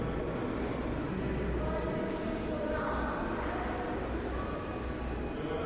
Saint Euphemia, basilica, Rovinj - after wedding
walk inside, basilica ambience, there is a nice echoing moment from outside to the inside - sounds of the crowd ...